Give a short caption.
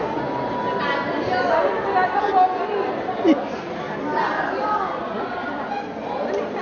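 Many people talking at once in a large hall, their voices echoing.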